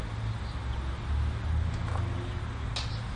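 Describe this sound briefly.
Steady low background rumble at an outdoor range.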